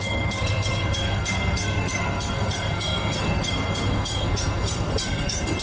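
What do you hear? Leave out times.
Western Cullen Hayes mechanical crossing bells ringing with a rapid, steady stroke. Under them runs the low rumble of a slow freight train's hopper and tank cars rolling through the crossing.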